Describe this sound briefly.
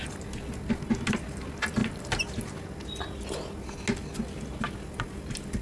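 Close-up eating sounds.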